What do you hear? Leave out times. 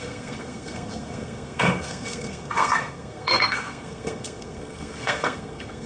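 Kitchenware being handled at the stove: a quiet stretch.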